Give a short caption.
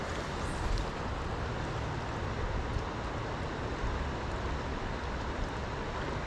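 Steady rush of a shallow creek riffle flowing over shale ledges.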